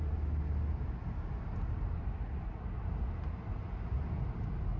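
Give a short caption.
Car driving, heard from inside the cabin: a steady low rumble of engine and tyre road noise.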